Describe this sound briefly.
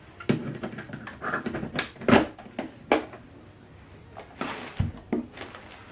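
Handling noise: cables and plastic packaging bags rustling and clattering on a table, with irregular knocks.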